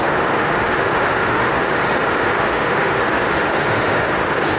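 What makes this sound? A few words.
outdoor ambience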